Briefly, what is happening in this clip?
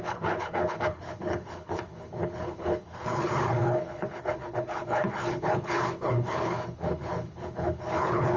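Drawing tool scratching on a wooden cabinet panel while tracing the cut lines for the appliance openings.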